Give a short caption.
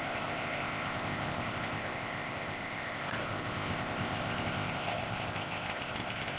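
The Kubota diesel engine of a Ditch Witch SK650 mini skid steer runs steadily while the machine is worked.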